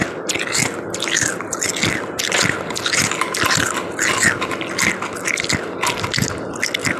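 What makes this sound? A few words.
ice chewing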